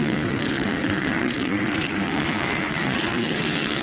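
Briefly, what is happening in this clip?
Motocross bike engines revving hard on a dirt track, their pitch rising and falling continually as the riders accelerate and back off.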